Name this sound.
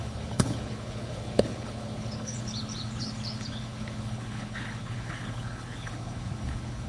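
outdoor ambience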